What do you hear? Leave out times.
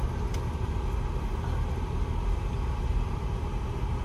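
Steady low rumble of a car driving on a dirt road, heard from inside the cabin: tyre and engine noise.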